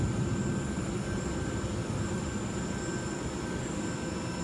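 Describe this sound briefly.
Plastic pouch-zipper making machine running steadily: an even mechanical hum and rumble with a constant high-pitched whine over it.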